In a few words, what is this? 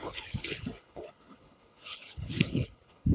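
fabric rustling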